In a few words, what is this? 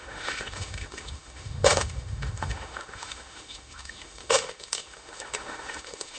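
shellfish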